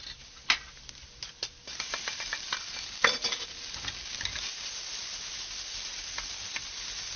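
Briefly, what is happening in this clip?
Minced garlic sizzling in hot oil in a carbon-steel wok, with a spatula scraping and clicking against the wok in bursts as it is stirred.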